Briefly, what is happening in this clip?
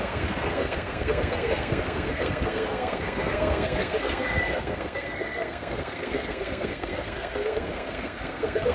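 Forklift engines running steadily in a training yard.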